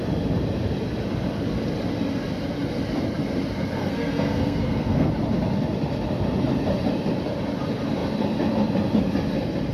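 Loaded double-deck car-transporter freight wagons passing close by at speed, a steady rumble of wheels on rail.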